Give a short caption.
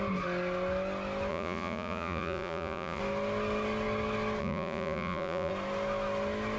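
Nissan 240SX engine, heard from inside the cabin, held high in the revs through a long drift or donut session with the tyres squealing.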